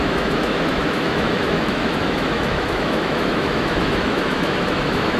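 Steady rush of water pouring over a low concrete spillway.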